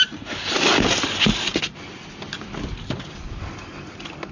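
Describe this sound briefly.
Scrap metal being handled and worked.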